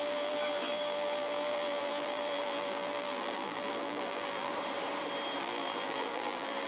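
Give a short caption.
Electric train running at speed, heard from inside the passenger car: a steady rolling rumble with a steady whine that drifts slightly in pitch.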